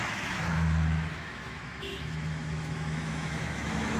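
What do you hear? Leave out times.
Road traffic passing close by.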